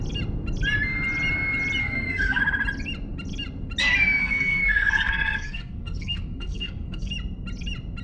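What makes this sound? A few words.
lion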